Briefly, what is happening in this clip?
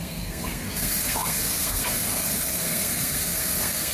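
A few light knocks of kitchen handling.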